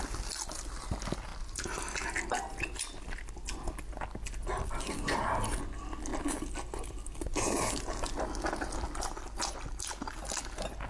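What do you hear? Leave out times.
Close-miked eating: a person biting into and chewing a long sausage soaked in chili oil, with many short wet clicks and crunchy bites.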